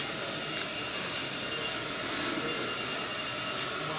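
Steady background hiss and hum of a hall's room tone, with no speech.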